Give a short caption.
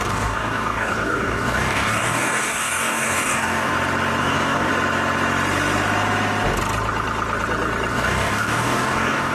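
Tractor engine sound running and idling.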